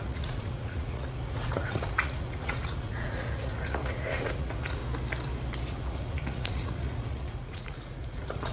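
Close-miked chewing and mouth sounds of a person eating chicken by hand, with many small irregular wet clicks and smacks, over a steady low hum.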